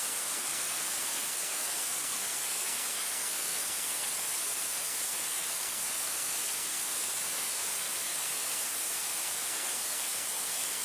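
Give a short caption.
AV-8B Harrier II's Pegasus vectored-thrust turbofan in hover during a vertical landing: a loud, steady rushing noise with no clear rise or fall.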